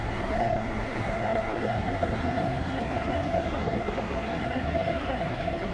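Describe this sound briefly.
A train moving through a station at close range, with a steady rumble.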